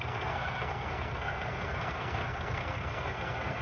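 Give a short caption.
Heavy truck's diesel engine idling steadily.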